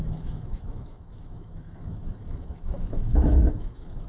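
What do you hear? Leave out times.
Low, steady rumbling room noise.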